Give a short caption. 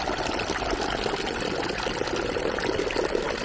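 Water running steadily from the bamboo spouts of a stone shrine purification basin (chōzuya) and trickling down the stone onto pebbles.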